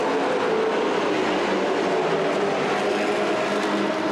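Several dirt-track racing trucks' engines running hard together as the field laps the oval. A truck passes close near the end.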